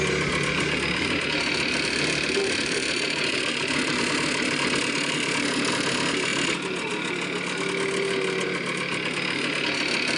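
Small moped engine running steadily, mixed with road and wind noise. About two-thirds of the way through the sound suddenly drops in level and loses its treble, then carries on.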